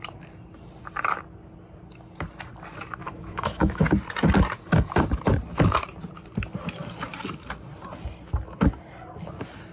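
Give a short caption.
Scattered small clicks and eating sounds of young children chewing small chocolate cones.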